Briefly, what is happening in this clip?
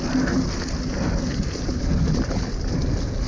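Mountain bike riding down a wet, muddy dirt singletrack. An irregular clatter of knocks and rattles from the bike sits over a steady rushing noise.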